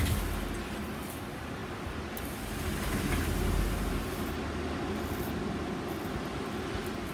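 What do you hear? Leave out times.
Low rumble like thunder, swelling a few times, from the building's very heavy storm doors.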